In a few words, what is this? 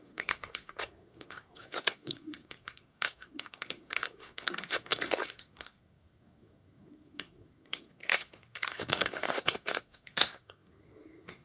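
plastic bag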